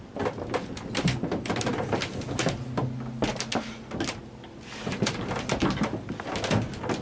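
Irregular light clicks and taps, several a second, from handling and footsteps on a wooden floor.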